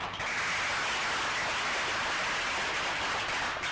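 Audience applauding loudly, dying away just before the end.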